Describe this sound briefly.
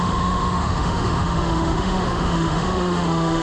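Honda CR125 two-stroke shifter kart engine at full throttle, heard onboard, held high in the revs with small sudden drops in pitch at upshifts.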